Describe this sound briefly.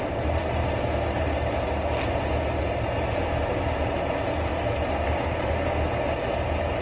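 Camp stove burner running steadily under a pot of water.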